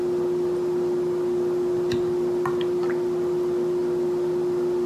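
A steady low electrical hum, with a few faint clicks about two to three seconds in.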